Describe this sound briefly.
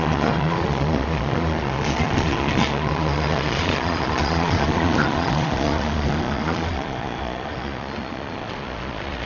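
Manchester Metrolink Bombardier M5000 tram running along street track past the platform.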